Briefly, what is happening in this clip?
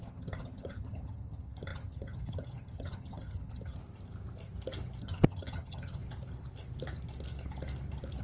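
A dog lapping water from a stainless-steel saucepan: a steady run of quick wet laps.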